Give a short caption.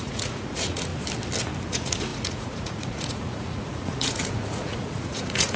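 Newborn puppies scrambling on soft bedding.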